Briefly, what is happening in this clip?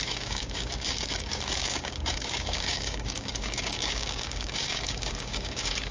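Thin plastic bag and clear plastic wrapping crinkling and rustling as hands rummage and unwrap a small packaged item, with scattered sharp crackles.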